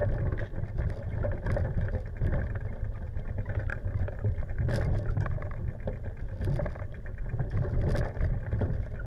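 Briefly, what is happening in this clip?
Bicycle rolling along a gravel road: a steady low rumble of tyres and wind, with several sharp knocks and rattles as the bike jolts over bumps.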